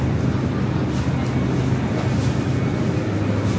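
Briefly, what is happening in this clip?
Steady low hum and rumble of a store's refrigerated display cases, swelling and easing a little, with a few faint clicks.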